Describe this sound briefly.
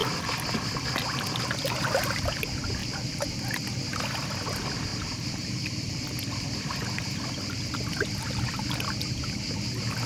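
Shallow sea water lapping and trickling around a dog wading over a pebbly shore, with a few louder splashes.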